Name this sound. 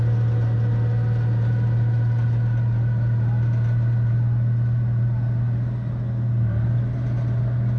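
bulldozer engine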